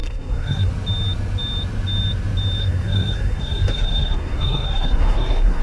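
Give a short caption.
Detroit Series 60 diesel of a Western Star truck idling just after start-up, heard from inside the cab. A dash warning beeper gives about ten short high beeps, one of them longer.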